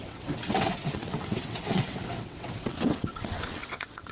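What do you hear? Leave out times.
Clothing rubbing over a phone's microphone inside a pocket.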